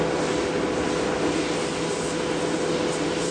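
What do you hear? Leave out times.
CNC router running steadily, a constant machine whine over a hiss, while its spindle head is jogged over the workpiece.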